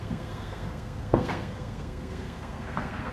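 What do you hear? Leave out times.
Footsteps on old bare wooden floorboards.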